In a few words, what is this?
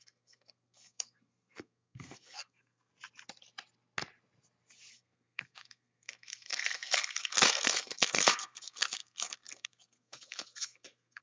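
card pack wrapper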